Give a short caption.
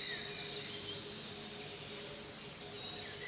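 Dawn chorus of several songbirds: dense, overlapping short chirps, trills and quick downward-sweeping notes.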